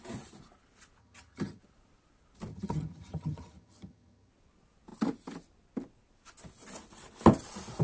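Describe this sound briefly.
Scattered light knocks, rustles and thuds in a small room.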